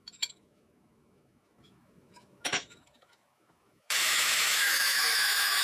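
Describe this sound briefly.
A few light metallic clinks on a steel nail held in a bench vise.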